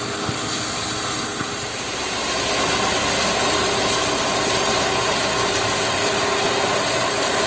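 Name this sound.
stone crusher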